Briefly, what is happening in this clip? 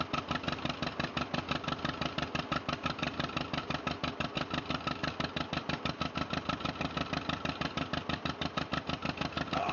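Old John Deere tractor's two-cylinder engine idling steadily, with an even, rapid put-put of firing strokes.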